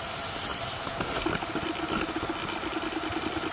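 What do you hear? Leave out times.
A diver's scuba regulator breathing underwater: a hiss of air drawn through the demand valve, a low bubbling rumble of exhaled bubbles.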